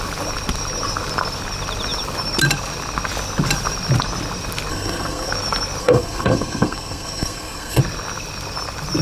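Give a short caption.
Scattered light clinks and knocks of kitchenware being handled: a lid lifted off an iron pot, a utensil in the pot, dishes set down on a wooden table.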